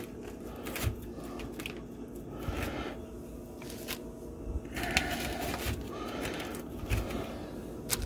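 A few faint, short rustles and crinkles of hand handling: cheese slices being peeled apart and laid on the food in a slow-cooker pot lined with a plastic liner bag.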